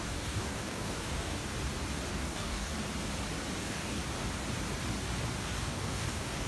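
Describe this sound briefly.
Palovit Waterfall crashing down close by: a loud, steady rush of falling water.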